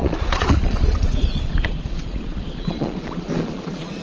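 Kayak being worked through marsh reeds and shallow water: reeds brushing and scraping along the hull, with a few sharp knocks in the first couple of seconds.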